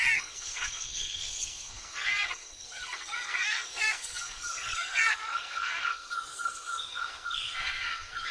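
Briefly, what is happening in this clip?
Jungle soundscape of many birds calling.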